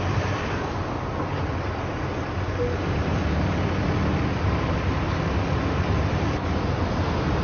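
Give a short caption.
City street traffic: a steady rumble of passing vehicles.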